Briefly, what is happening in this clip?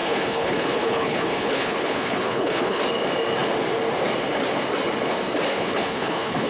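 Hankyu 9000-series electric train running slowly past on the adjacent track, its wheels clacking over the rail joints with a steady electric hum.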